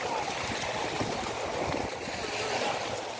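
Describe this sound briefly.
Shallow water swishing and gurgling around a hand scooping in wet sand at the water's edge, with small waves washing in.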